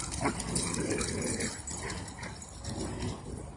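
Dogs playing, with faint whimpers.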